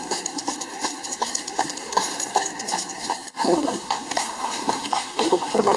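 A horse's hooves clip-clopping on a paved lane at a steady trot, about three beats a second. After a cut a little past halfway, a louder rough rumble joins the hoofbeats.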